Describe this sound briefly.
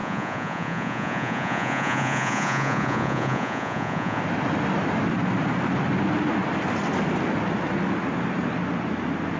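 City street traffic: a steady wash of passing cars.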